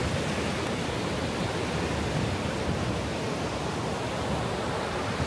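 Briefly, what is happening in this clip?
Ocean surf breaking and washing up a sandy beach in a continuous wash that swells and eases. Wind buffets the microphone, adding a low rumble.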